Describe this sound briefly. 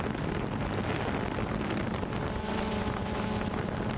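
Quadcopter drone's motors and propellers buzzing steadily, with wind noise on the microphone.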